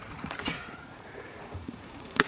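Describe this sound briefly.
Airsoft gun firing.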